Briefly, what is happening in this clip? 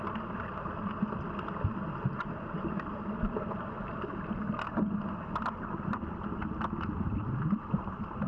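Underwater hockey play heard through a submerged camera in a pool.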